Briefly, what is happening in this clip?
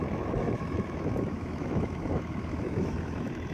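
Komatsu PC50MR-2 midi excavator's diesel engine idling steadily.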